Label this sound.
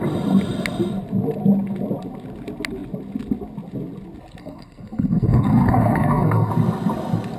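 bubbles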